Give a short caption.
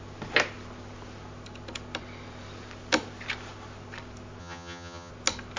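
Scattered small clicks and a brief scrape from a small screwdriver tightening the screw terminals of a model-locomotive sound decoder as the motor wires are clamped in. A faint steady hum runs underneath.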